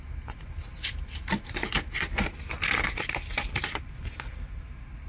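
Folded paper leaflet being unfolded and handled: a quick run of crisp crackles and rustles from about one to four seconds in.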